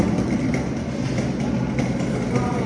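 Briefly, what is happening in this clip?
Hard wheels of a loaded, carpet-topped flat dolly cart rolling over a hard corridor floor: a steady rumble with light clicks scattered through it.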